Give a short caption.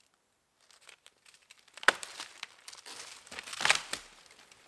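Dead tree branches being snapped and broken off.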